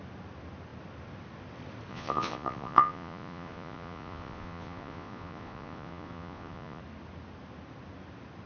Prinzenallee, Soldiner Kiez, Wedding, Berlin - Prinzenallee - Loose paving slab in the bicycle lane
Lose Bodenplatte auf dem Fahrradweg.
Für über zwei Jahre bildete das Geräusch der wackelnden Bodenplatte so etwas wie eine unscheinbare "Soundmark" (R. Murray Schafer) dieser Kreuzung. Im September 2013 wurde sie schließlich repariert, nun ist sie verstummt.
Prinzenallee, Berlin - Loose paving slab in the bicycle lane. Having been a somewhat unpretentious 'soundmark' (R. Murray Schafer) of this street corner for at least more than two years, the pavement slab has been repaired in September 2013 - now silent.
[I used a Hi-MD-recorder Sony MZ-NH900 with external microphone Beyerdynamic MCE 82]